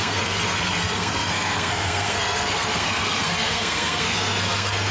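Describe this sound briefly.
Shark upright vacuum cleaner running steadily while its hose and wand suck along the stair edges.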